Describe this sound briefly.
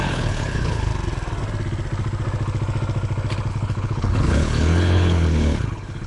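Kawasaki KLX150 trail bike's single-cylinder four-stroke engine running at low speed over a rocky trail.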